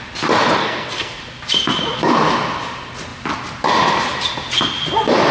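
Tennis ball struck by racquets in a baseline rally, four sharp hits about a second and a half apart, each echoing in a large indoor court hall. Lighter knocks of the ball bouncing and brief high squeaks, typical of shoes on the hard court, come between the hits.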